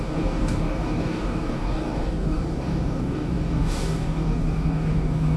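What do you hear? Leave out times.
A 1971 Büssing DE double-decker bus's diesel engine idling steadily at a constant low pitch.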